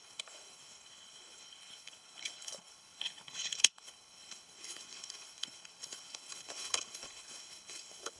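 Handling noise: rustling and scattered clicks and knocks as a backpack and gear are handled close to the microphone, with one sharp click about three and a half seconds in. A faint steady high tone runs underneath.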